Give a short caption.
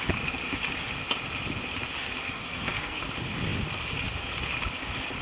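Mountain bike tyres rolling over a dirt and gravel trail, a steady rushing noise with wind on the microphone, broken by occasional sharp knocks and rattles as the bike hits bumps.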